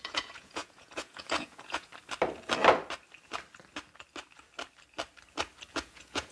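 Kitchen knife chopping on a cutting board in a steady rhythm, about three strokes a second, with one heavier stroke about two and a half seconds in.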